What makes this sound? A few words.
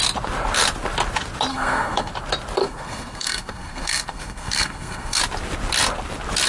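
ratchet wrench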